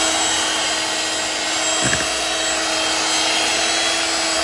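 Electric stand mixer running steadily at speed, its balloon whisk beating egg whites in a steel bowl: an even motor hum under a whisking rush. The whites are at the soft-peak stage of making meringue.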